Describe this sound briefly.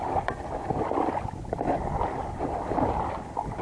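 Shallow seawater lapping and sloshing, with scattered small splashes and clicks over a steady watery hiss.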